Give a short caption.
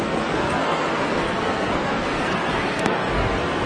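Steady rush of river current around a wading angler.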